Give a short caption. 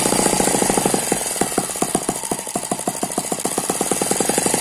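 Eachine ET9 miniature single-cylinder four-stroke gasoline engine, dynamically balanced by twin internal counterbalances, running steadily at speed with a rapid, even firing beat and a steady high gear noise over it.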